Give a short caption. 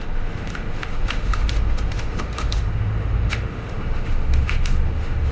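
Irregular small clicks and taps of a mini screwdriver working the side-housing screws of a Shimano Baitrunner 6500B spinning reel, over a low handling rumble.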